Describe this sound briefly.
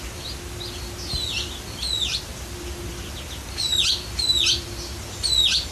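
Muscovy ducklings peeping.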